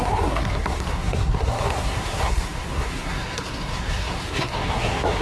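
Wind rumbling on the microphone, with scattered light knocks and scuffs as the removed plastic hood of a snowmobile is handled and set down.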